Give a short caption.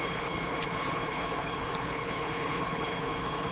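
Fire engine's engine and water pump running steadily while a car fire is being put out: a constant mechanical hum with a few steady whining tones, broken now and then by faint short clicks.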